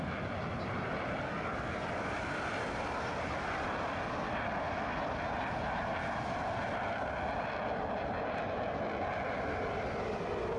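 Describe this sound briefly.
Airplane engine noise from an aircraft in flight, loud and steady, with slow sweeps in tone.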